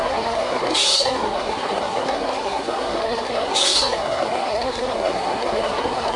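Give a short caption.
A creek running steadily.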